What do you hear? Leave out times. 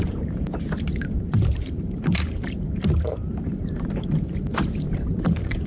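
Sea water lapping against a fishing kayak's hull over a steady low rumble, with scattered sharp knocks.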